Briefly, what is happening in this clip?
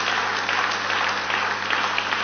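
Congregation applauding.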